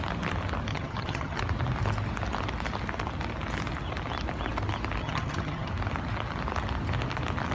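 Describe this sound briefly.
Rain falling, a dense, irregular pattering of drops, with a low rumble underneath.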